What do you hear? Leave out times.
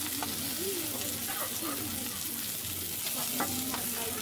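Okonomiyaki (cabbage pancakes) sizzling on a flat iron griddle, with metal spatulas scraping and clacking on the plate as they are turned over.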